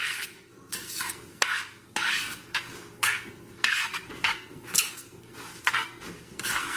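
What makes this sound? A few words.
pan stirring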